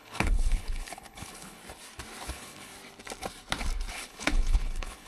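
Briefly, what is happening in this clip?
Hands opening a cardboard box and handling the bubble-wrapped plastic bags inside: rustling and crinkling.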